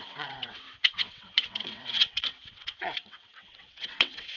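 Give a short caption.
Dog barking.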